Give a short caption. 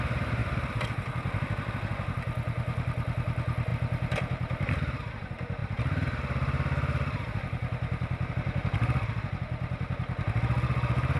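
Honda CBR500R's parallel-twin engine running on the road over steady road noise.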